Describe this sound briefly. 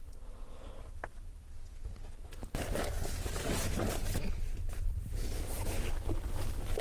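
Irregular rustling, crinkling and scraping of belongings being handled and packed away.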